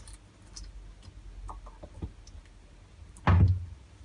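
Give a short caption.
Bearded dragon chewing a live locust.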